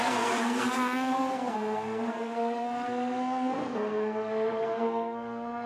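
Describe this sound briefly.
Rally cars at full throttle on a stage, engines revving hard and dropping in pitch at each quick upshift, several times over.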